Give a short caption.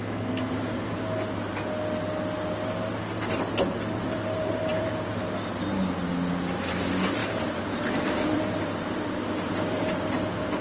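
Large hydraulic demolition excavator working: its diesel engine runs steadily under a hydraulic whine that wavers a little with load. A few sharp knocks and cracks break in along the way.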